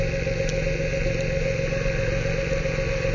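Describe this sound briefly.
Underwater scooter (diver propulsion vehicle) motor running at a steady speed, heard through the water as a constant mechanical hum with a held whine.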